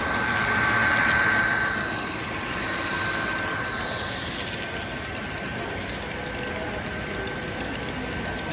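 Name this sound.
model train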